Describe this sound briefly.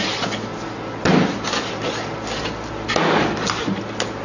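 Knife cutting raw sturgeon on a plastic cutting board: scattered sharp knocks of the blade striking the board, with quieter slicing and scraping between them, over a steady low hum.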